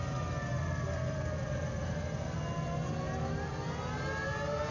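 Several antique fire truck sirens wailing at once, their pitches slowly rising and falling and crossing one another, over a low engine rumble.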